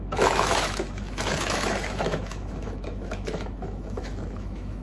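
Toy packaging rustling and crinkling as it is rummaged through and handled by hand: two loud stretches in the first half, then fainter crackles.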